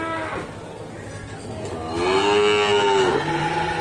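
Young cattle calves mooing: the tail of one call at the start, then one long, loud moo about two seconds in that lasts just over a second.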